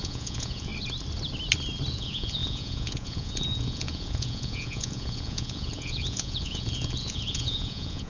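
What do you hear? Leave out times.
Wood campfire burning with a steady low rumble of flame and frequent small crackles.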